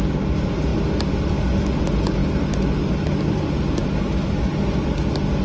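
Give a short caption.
Cabin noise of a Boeing 737-800 taxiing: its CFM56 engines running at idle with a steady low hum over the rumble of the aircraft rolling along the taxiway.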